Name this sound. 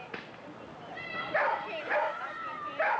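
people's voices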